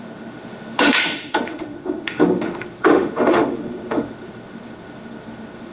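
Pool break shot: a sharp crack about a second in as the cue ball smashes into the racked balls, then a scatter of clacks as the balls collide and knock off the cushions for about three seconds. The loudest crack comes about three seconds in.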